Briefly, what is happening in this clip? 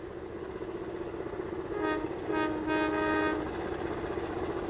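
Heritage diesel locomotives (42107, 4464 and 4702) approaching under power, their engines' steady drone growing louder as they come closer.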